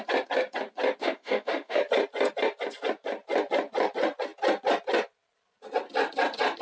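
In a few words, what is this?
pencil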